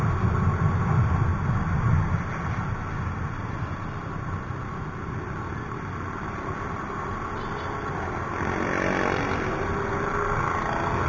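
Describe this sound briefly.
Wind buffeting the microphone of a camera on a riding motor scooter, over steady engine and road noise in traffic.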